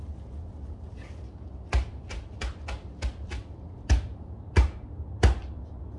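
A plastic flower pot knocked repeatedly against a plastic basin during repotting: about nine short dull knocks over three and a half seconds, the last three the loudest.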